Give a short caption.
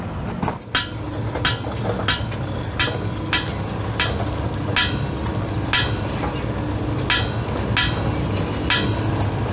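Thin metal mould plates clinking as they are handled and set down on a stack: about a dozen sharp, ringing clicks at irregular intervals, with a steady low hum underneath.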